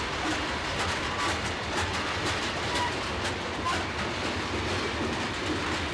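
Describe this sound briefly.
Freight train cars rolling steadily past: a continuous rumble of steel wheels on rail, with irregular clicks and clanks as the wheels cross rail joints.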